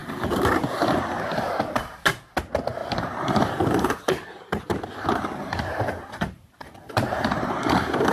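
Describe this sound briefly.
Skateboard rolling around a skate bowl: the wheels rumble along the ramp surface, louder and softer as she carves, with many sharp clacks and knocks from the board and trucks.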